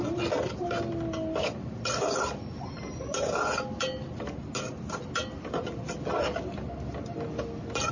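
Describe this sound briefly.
Metal spoon stirring eggs in a thick curd gravy in an aluminium pot, scraping and clinking irregularly against the pot's sides and bottom.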